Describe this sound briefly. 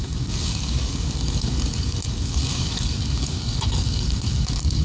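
Wood fire crackling with scattered sharp pops, and skewered sausages and shrimp sizzling on a grill over the coals, over a steady low rumble.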